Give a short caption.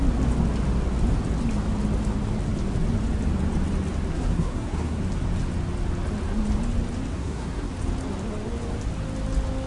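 Heavy rain pouring steadily, with thunder rumbling underneath and swelling louder a few times.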